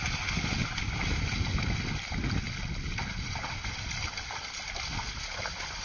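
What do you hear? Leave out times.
Muddy water splashing and sloshing as a pair of bullocks and a wooden plough wade through a flooded paddy field.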